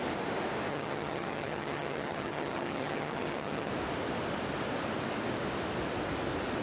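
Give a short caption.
Barachukki Falls on the Kaveri river: many broad cascades of water pouring down the rocky gorge, a steady, even rush of falling water.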